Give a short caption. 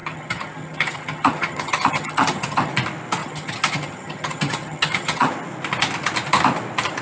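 Typing on a computer keyboard.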